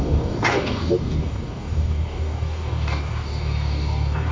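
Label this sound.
mini excavator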